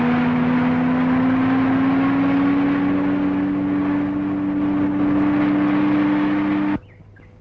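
Jeep engine running as the vehicle drives along, its pitch rising slowly and steadily; the sound cuts off suddenly about six and a half seconds in.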